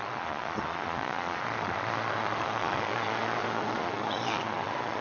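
Steady road traffic noise: an even, unbroken hiss of passing cars.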